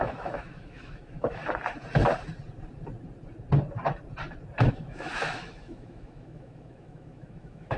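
Plastic Omega Paw Elite roll-to-clean litter box being turned and set down by hand: a run of sharp knocks and bumps, the loudest about two, four and five seconds in, with rustling and a brief swish between.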